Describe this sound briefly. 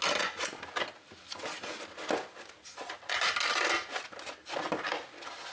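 Paper cone of a blown 15-inch bass speaker being torn out by hand: several bursts of ripping and crackling.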